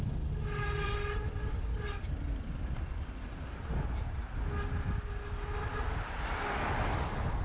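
A horn sounding in several blasts of one steady pitch, a longer one about half a second in and another about four and a half seconds in, over a steady deep rumble.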